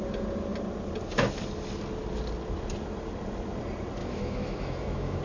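Car engine and tyre noise heard from inside the cabin while driving slowly: a steady low rumble and hum, with one short click about a second in.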